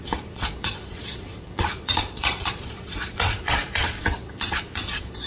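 A spoon stirring crushed crackers with melted butter and poppy seeds in a bowl: irregular clinks and taps of the spoon against the bowl, loudest about three to four seconds in.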